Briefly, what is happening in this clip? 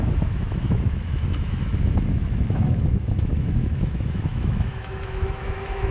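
Wind buffeting the microphone of a camera moving alongside a cyclist on tarmac, a loud, rough rumble.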